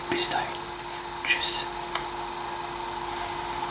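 Soft whispered speech, two short breathy sibilant whispers in the first two seconds, then only steady room hiss with a faint constant hum.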